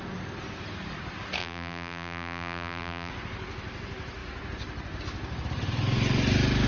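Motor scooter engine running as it approaches, a steady hum that grows much louder over the last second or so.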